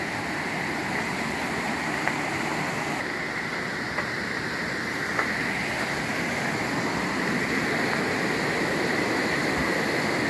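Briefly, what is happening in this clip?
Steady rushing of a creek running over rocks.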